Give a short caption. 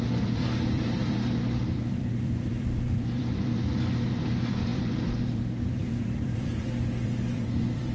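Steady low machine hum at a constant pitch, with a faint hiss that rises and falls over it.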